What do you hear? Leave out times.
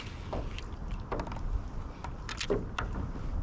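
Scattered light clicks and taps of a baitcasting reel and rod being handled aboard a kayak during a lure retrieve, over a steady low rumble.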